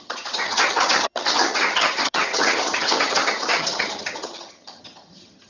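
Audience applauding, many people clapping at once; the applause fades away about four to five seconds in, and the sound cuts out for an instant twice.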